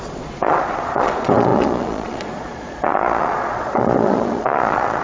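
Gunfire over a city at night: about seven sharp single shots, some in quick pairs, at irregular intervals of half a second to a second and a half, each followed by a long echo off the buildings.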